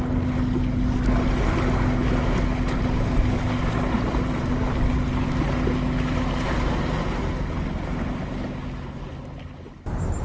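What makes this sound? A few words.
engine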